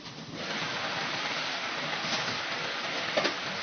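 Thick sweet-and-sour sauce boiling hard in a pan, a steady bubbling that comes in about half a second in; the sauce is being reduced until it thickens.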